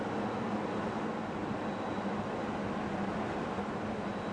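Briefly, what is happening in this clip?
Giant pendulum amusement ride running, its gondola swinging on the arm.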